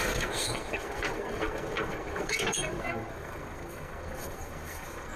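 Tractor engine idling under a sharp knock about half a second in and a few metallic clinks about two and a half seconds in, from working the round baler's pickup latch and chain to lower the pickup.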